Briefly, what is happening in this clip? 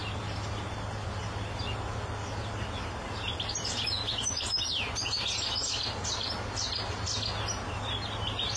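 European goldfinch singing.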